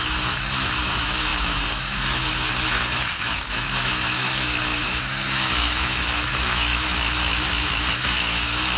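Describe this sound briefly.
Electric toothbrush running with a steady buzzing hum, its head pressed into the corners of a rusty pistol grip frame to brush off loose rust; the hum wavers slightly in pitch as the pressure changes.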